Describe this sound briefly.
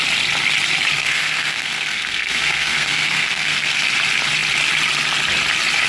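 Skinless chicken pieces sizzling in hot oil in a pot as they begin to sauté: a steady frying hiss.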